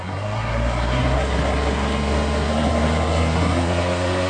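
Dodge Ram pickup's engine idling steadily, fading in over the first second, its pitch creeping slowly upward.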